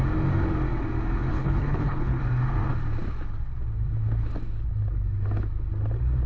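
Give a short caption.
Can-Am Defender Limited side-by-side driving along a trail, its engine running with a steady low rumble.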